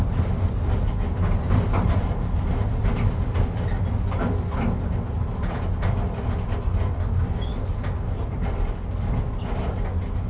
Anykščiai, Lithuania, in a train
tourist train stops at the crossroads